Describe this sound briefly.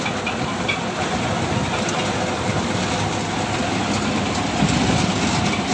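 Tractor-driven mini combine thresher running steadily while threshing cumin: a dense, steady mechanical drone with a low hum and scattered sharp clicks.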